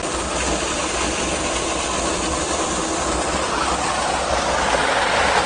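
Small waterfall pouring into a rock pool: a steady wash of falling and splashing water.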